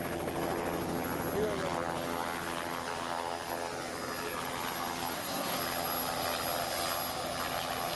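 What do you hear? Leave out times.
A turbine helicopter running close by.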